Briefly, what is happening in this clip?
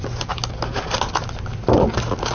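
Wrapping being torn and crumpled off a sealed Panini trading-card hobby box, with the cardboard box handled and opened: irregular crinkles, rips and clicks.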